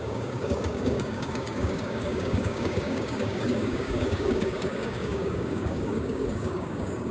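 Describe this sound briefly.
5-inch gauge live steam model of a NSW Z18 class 0-6-0 tank engine running on its track pulling a rake of coaches, giving a steady rumble with no break.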